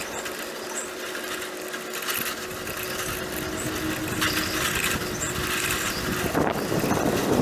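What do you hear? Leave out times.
Wind and tyre noise picked up while riding a bicycle on pavement, with a faint steady hum underneath.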